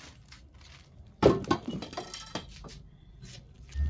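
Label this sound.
metal tubes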